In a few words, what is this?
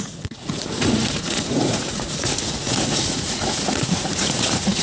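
vegetation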